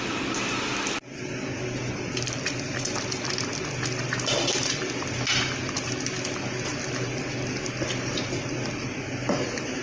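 Wooden spoon stirring a pot of thick, simmering lentil daal: soft squelching and scattered small pops and ticks, over a steady low hum.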